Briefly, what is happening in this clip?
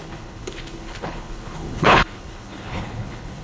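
Irregular clicks, taps and knocks of tattoo gear being handled.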